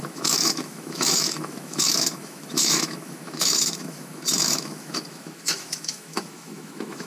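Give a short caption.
Hand socket ratchet on a long extension clicking through repeated strokes while undoing a bolt.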